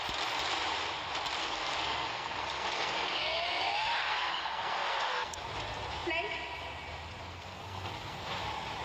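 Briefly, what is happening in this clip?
Arena crowd noise at a badminton match.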